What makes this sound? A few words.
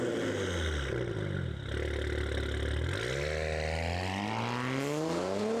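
car exhaust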